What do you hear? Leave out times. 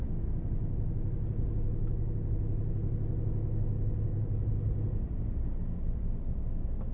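Scania R450 lorry's 13-litre straight-six diesel running under way, with road rumble.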